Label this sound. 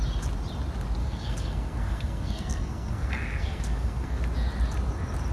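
bird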